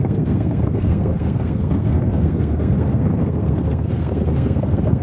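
Wind rushing over the microphone of a moving motorbike, a steady low rumble, with the bike's running engine and road noise underneath.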